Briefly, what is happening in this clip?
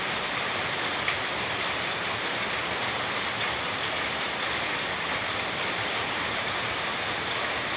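Steady rain, an even hiss of falling water without a break.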